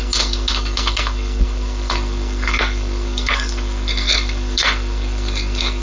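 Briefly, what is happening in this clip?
Computer keyboard typing: faint, irregularly spaced key clicks in short runs, over a steady low hum.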